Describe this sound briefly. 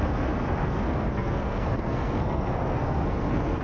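Steady road and wind noise from a car driving on a highway, with wind buffeting the microphone.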